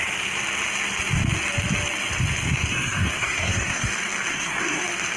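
Masala-coated fish pieces sizzling as they shallow-fry in oil on a flat tawa, a steady hiss. There are a few low thumps from about one and a half seconds in.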